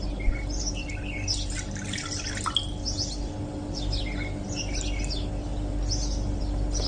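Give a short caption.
Diced tomatoes, peppers and onion sizzling in oil in a frying pan, a high hiss that slowly fades.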